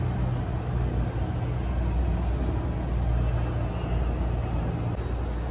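Steady low mechanical drone of aircraft and ground vehicles on the airport apron, heard through the terminal glass; it drops away about five seconds in.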